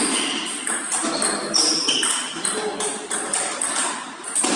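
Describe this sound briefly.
Table tennis rally: the ball clicking sharply off rackets and the table in a quick back-and-forth exchange, many hits each with a short high ring.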